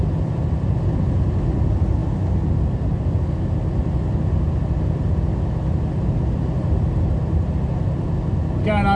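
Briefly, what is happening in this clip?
Steady drone of a semi truck's diesel engine and tyres on a wet road at highway cruising speed, heard inside the cab, with an even low hum throughout.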